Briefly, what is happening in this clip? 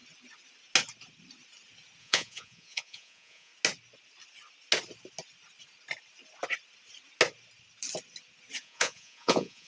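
A hand blade chopping firewood, splitting pieces into kindling.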